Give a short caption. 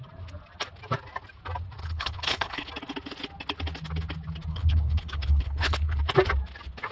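Aluminum step parts being handled and set against a steel work table: an irregular string of clicks, knocks and clinks.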